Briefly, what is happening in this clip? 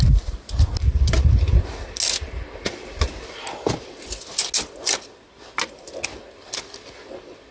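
Dry twigs and sticks clicking and snapping as they are handled and stacked into a fire lay, with a few short rustles.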